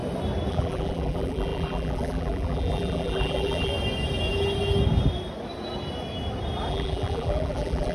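Busy street traffic and crowd noise: a steady rumble of vehicles and voices. A high squeal runs for a couple of seconds in the middle, and the rumble swells briefly about five seconds in.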